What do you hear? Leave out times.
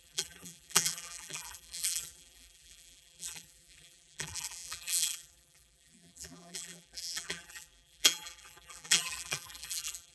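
A slotted spatula scraping and clinking against a stainless steel frying pan as chicken and bell peppers are tossed, with the food sizzling. The scrapes come in irregular strokes, with a few sharp clinks.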